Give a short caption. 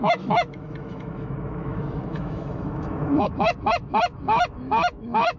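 Canada goose honks in two quick runs.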